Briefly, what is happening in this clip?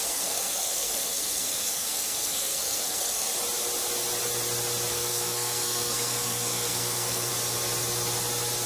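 Mazak VTC vertical machining centre cutting a deep countersink into stainless steel plate, under a loud steady hiss.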